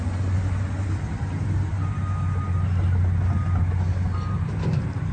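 An engine running steadily, heard as a low hum, with a faint high-pitched beep that comes and goes a few times from about two seconds in.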